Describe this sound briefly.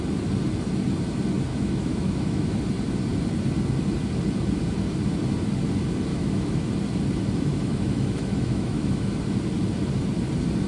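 Steady cabin noise of a Boeing 737-800 in flight, heard from a window seat beside its CFM56-7B turbofan: a low rumble of engine and airflow with a faint steady tone over it.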